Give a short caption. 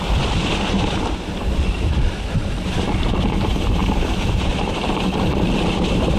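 Wind buffeting the camera microphone on a fast mountain bike descent, over the rumble of tyres on a rough dirt trail, with the bike knocking and rattling over bumps.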